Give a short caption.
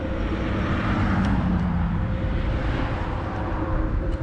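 Varla Eagle One electric scooter riding along a sidewalk: a steady hum from its hub motors over tyre rumble and wind rushing on the microphone.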